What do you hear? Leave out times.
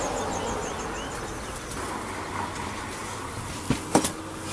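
Honeybees buzzing in an opened hive, a steady hum.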